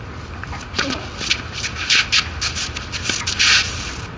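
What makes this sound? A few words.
tennis racket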